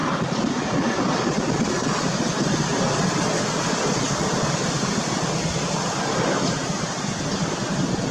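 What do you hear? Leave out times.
Jet engines of a Boeing 787-8 running steadily at taxi power as the airliner rolls past, a dense, even rushing noise.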